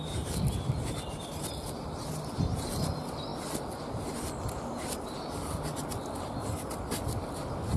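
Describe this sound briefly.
Fixed-blade knife shaving curls down a wooden stick to make a feather stick: a run of short scraping strokes of blade on wood.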